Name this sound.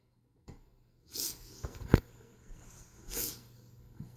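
dog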